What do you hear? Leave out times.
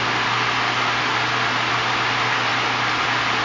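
Steady low hum and hiss of background noise.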